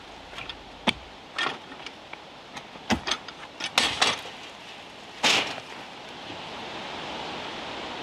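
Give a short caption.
Carrots being pulled by hand from a garden bed.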